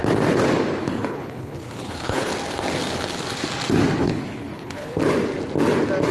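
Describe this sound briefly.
New Year's fireworks going off across the neighbourhood: about five loud bangs at uneven intervals, each trailing off in a rolling rumble.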